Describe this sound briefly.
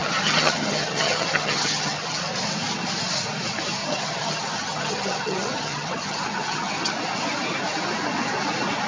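Steady outdoor background of indistinct human voices and motor-vehicle traffic.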